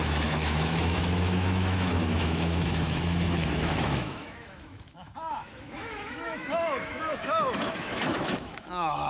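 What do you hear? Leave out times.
Ego Z6 battery-powered zero-turn mower's electric blade motors running steadily while cutting through thick, tall wet grass and brush: a low hum under a broad whirring hiss.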